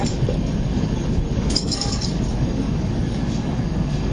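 Passenger train coach running through a station, heard at its open door: a steady rumble of wheels on the rails, with a few light clinks near the start and about two seconds in.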